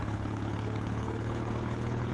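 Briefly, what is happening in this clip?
Kawasaki W800's air-cooled 773 cc parallel twin and exhaust, heard from the rider's seat while riding. It holds a steady note.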